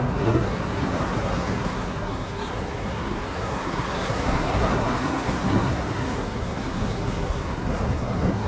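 Waves washing and splashing against shoreline rocks, with wind buffeting the microphone.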